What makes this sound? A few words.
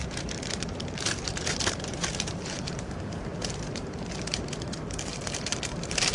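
plastic sheet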